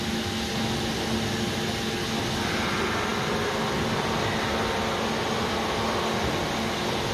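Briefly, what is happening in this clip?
Hot tube rolling mill machinery running.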